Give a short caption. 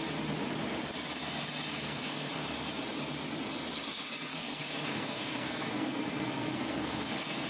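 Electric terrazzo floor grinding machine running steadily, its abrasive stones grinding a wet terrazzo floor: a low motor hum under a loud, even grinding hiss.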